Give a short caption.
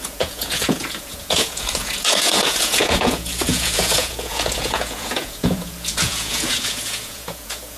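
A Bowman's Best trading card box being handled and unwrapped: crinkling and tearing of its wrapping in two stretches.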